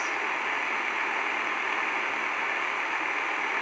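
Steady background hiss with no speech, even and unchanging.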